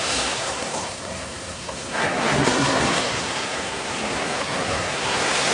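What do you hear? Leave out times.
Small waves breaking and washing in over shallow water at the shore.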